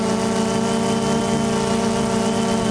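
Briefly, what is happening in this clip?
DJI Phantom 2 quadcopter's brushless motors and propellers humming steadily in flight, picked up close by the camera slung beneath it.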